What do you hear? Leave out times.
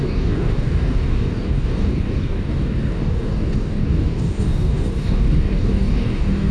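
City street traffic noise: a steady low rumble of cars and scooters.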